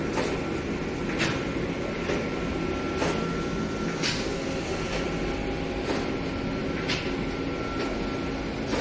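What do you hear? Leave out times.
Automatic flatbread-baking line running: a steady mechanical rumble and hum.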